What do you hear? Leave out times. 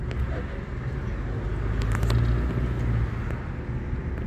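Car interior while driving slowly on a city street: a steady low engine and tyre rumble.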